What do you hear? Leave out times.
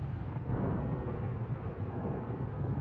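Heavy rushing, churning water with a deep rumble, swelling in several louder surges.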